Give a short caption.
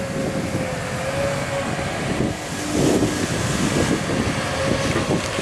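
Caterpillar 329E excavator's diesel engine working with a thin hydraulic whine as its tree shear holds and pushes over a cut tree.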